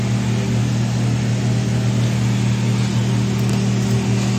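Steady low machine hum with an even hiss behind it.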